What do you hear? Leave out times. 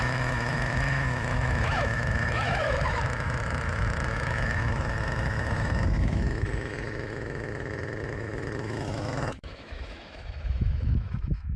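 Traxxas Nitro Slayer's small nitro engine running with a buzzing, chainsaw-like tone.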